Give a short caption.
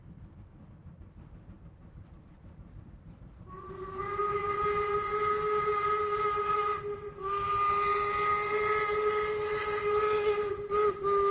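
Steam whistle of a replica Civil War-era 4-4-0 steam locomotive sounding three blasts on one steady pitch.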